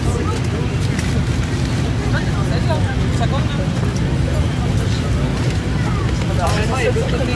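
Steady low rumble of an airliner cabin's air supply during boarding, with passengers' voices talking around it, one voice plainest near the end.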